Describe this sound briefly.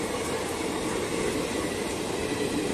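Indian Railways express passenger coaches rushing past at speed: a steady rumble and rattle of wheels on the track.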